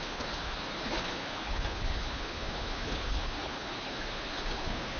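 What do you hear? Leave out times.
Wind outdoors: a steady rushing.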